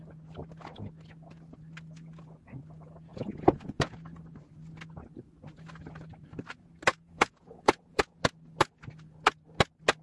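Staple gun firing a quick run of about a dozen sharp snaps, roughly three a second, fastening upholstery fabric to an armchair cushion. Before the stapling comes soft rustling as the fabric is smoothed and handled.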